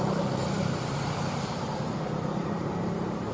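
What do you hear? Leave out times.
A large tour coach's diesel engine running as it rounds the bend and passes close, over steady road noise from passing motorbikes.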